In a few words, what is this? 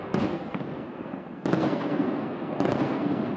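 fireworks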